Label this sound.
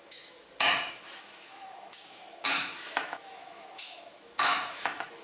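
magnetic balls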